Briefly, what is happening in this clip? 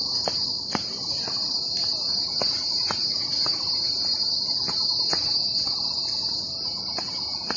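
Steady high-pitched buzzing of an insect chorus in the trees, with a faster pulsing trill above it. Faint scattered taps sound beneath.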